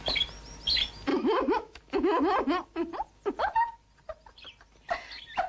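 Birds chirping, then a high-pitched, coy giggling voice: a run of quick rising-and-falling notes, with a few short ones near the end.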